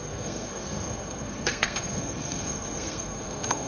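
A few faint computer keyboard keystrokes over quiet room tone: two quick clicks about one and a half seconds in and two more near the end.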